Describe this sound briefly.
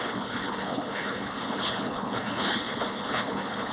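Salmon fillet and its honey-teriyaki sauce sizzling in a non-stick frying pan.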